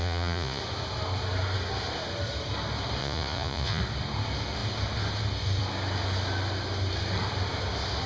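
Rowing machine's flywheel whirring under hard rowing, the whoosh swelling and fading with each pull stroke.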